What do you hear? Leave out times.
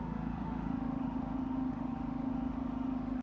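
A kayak's small motor running steadily under way, with a constant engine tone.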